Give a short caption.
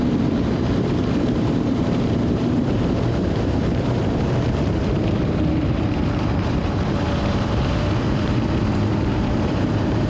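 Yamaha Raptor 700R's single-cylinder four-stroke engine running hard at highway speed, with a steady rush of wind and tyre noise on asphalt.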